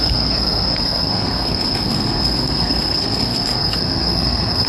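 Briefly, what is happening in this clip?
Night insects, crickets, trilling in a steady high-pitched chorus.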